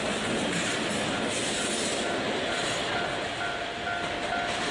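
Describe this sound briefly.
JR Freight ED76 electric locomotive running light over the tracks, its wheels clattering over the rails.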